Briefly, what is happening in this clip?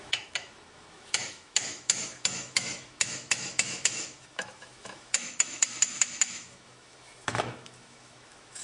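Hammer blows on a steel brake-line splitter bracket and its half-inch bolt clamped in a bench vise, knocking the bolt off the part.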